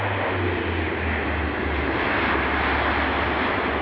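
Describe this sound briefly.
Saab 340 twin-turboprop airliner landing, its engines and propellers running with a steady high whine over a drone.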